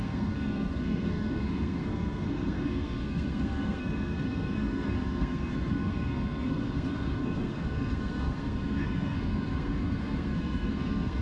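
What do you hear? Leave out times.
Jet engines of an Airbus A320-family airliner at climb power just after takeoff, heard from inside the cabin over the wing. A steady, loud rumble runs throughout, with several thin, steady whining tones above it.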